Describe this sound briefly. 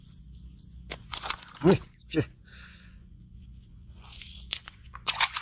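Swamp water splashing and sloshing.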